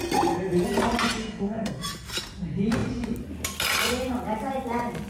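Steel kitchen utensils clinking and scraping against a tawa griddle and steel pots while a flatbread cooks, with a few sharp metallic clinks, the loudest a little before four seconds in.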